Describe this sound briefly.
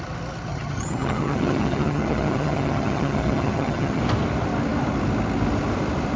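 JCB backhoe loader's diesel engine running steadily, with a constant whine, while it digs with the backhoe.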